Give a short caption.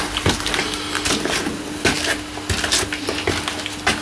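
Akita puppies scrambling and playing on a concrete floor beside a wooden panel: scattered knocks, scrapes and claw clicks.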